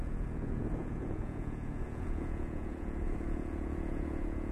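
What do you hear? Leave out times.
Honda Cross Cub JA45's 110cc single-cylinder engine running at cruising speed.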